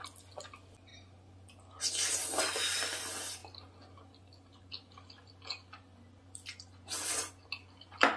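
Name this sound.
noodle slurping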